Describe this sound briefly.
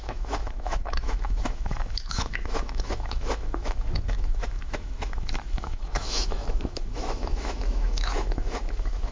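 Close-miked biting and crunching of foam ice: crisp cracking bites and chewing, irregular and continuous.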